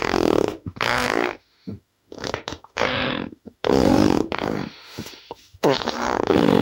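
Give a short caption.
A string of farts one after another.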